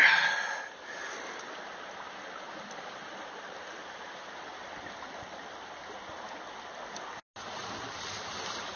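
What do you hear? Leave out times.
River water rushing steadily.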